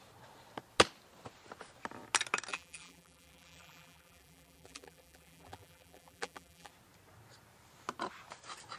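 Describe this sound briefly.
Camera gear being handled: hard plastic equipment cases and metal tripod parts clicking, clinking and clattering, with short stretches of rustling in between and quiet gaps.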